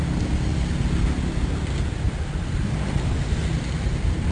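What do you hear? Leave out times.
Wind buffeting the microphone: a low, gusting rumble.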